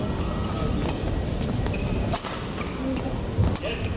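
Badminton arena ambience: a steady crowd murmur with scattered faint clicks and knocks from the court.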